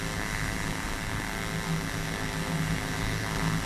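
Steady electrical mains hum from the microphone and sound system, a set of fixed tones that never changes.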